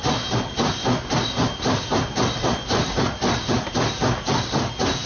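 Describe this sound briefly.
Steam locomotive No. 89 working steadily.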